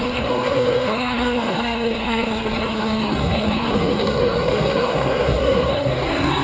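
Kawasaki sport bike's inline-four engine running at high revs in second gear: the pitch sags slightly, climbs for a few seconds under throttle, then drops sharply near the end. Low wind buffeting on the microphone, pulsing from about halfway through.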